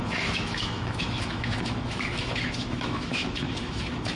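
Tennis rally on a hard court: racket strikes on the ball, the sharpest about three seconds in and again near the end, among quick footsteps and shoe scuffs.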